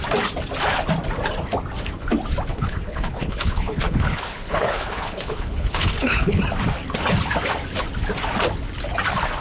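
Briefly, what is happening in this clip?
Water splashing and trickling aboard a small fishing boat, with many irregular short splashes and knocks.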